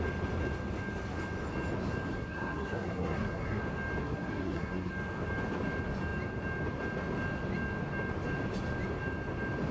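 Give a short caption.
CSX freight train of covered grain hoppers rolling steadily past a grade crossing: a continuous rumble of steel wheels on the rails, with a few sharp clanks. Over it the crossing's warning bell rings on one steady high note.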